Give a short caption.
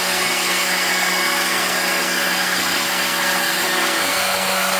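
A CNC router milling wood: its Proxxon IBS/E rotary-tool spindle runs steadily as the cutter works through plywood, over the low hum of the stepper motors.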